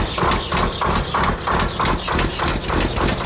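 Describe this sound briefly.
John Deere tractor's diesel engine running steadily under load while it pulls a chisel plow through the field.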